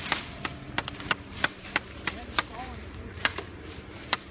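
Hatchet chopping into a wooden tree stump, a steady run of sharp blows about three a second.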